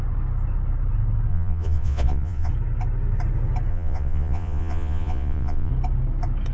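A vehicle's turn-signal flasher ticking evenly, about two ticks a second, over the low hum of the idling engine inside the cab. The ticks grow clearer about two seconds in.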